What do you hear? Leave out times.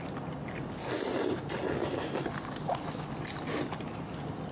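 Close-up eating sounds.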